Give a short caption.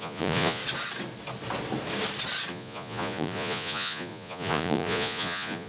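Automatic pouch packing machine running in a steady cycle.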